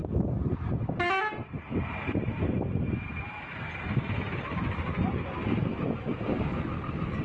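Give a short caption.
Indistinct voices of a crowd over the noise of trucks.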